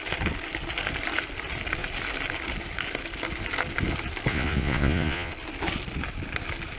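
Mountain bike rattling along a rough dirt trail: many sharp metallic clinks and rattles over a steady low rumble of tyres and wind, louder about four to five seconds in.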